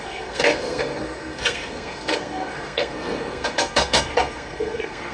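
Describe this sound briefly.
Kitchen knife chopping green vegetables on a plastic cutting board: sharp knocks of the blade on the board at an uneven pace.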